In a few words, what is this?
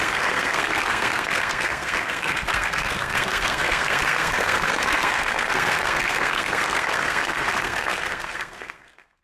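applause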